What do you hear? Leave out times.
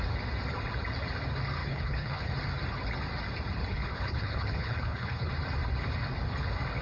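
Outdoor park ambience dominated by a steady low rumble.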